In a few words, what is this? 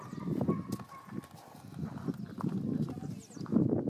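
farm animal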